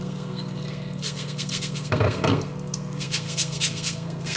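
First rinse water draining from washed rice through a fine-mesh metal strainer into a steel sink, with a short clatter of the glass bowl against the strainer about two seconds in and light taps and drips after.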